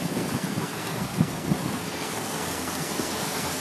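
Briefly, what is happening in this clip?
Rushing water from a towing boat's wake and wind on the microphone, steady throughout, with the boat's engine running low underneath.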